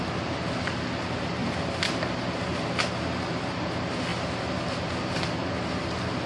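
A few sharp crackles and clicks of plastic bubble wrap being handled, the loudest about two and three seconds in, over a steady room hum and hiss.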